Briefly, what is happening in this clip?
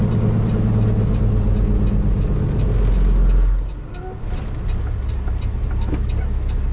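Straight-piped Cummins diesel of a Peterbilt 379 running under load, heard from inside the cab.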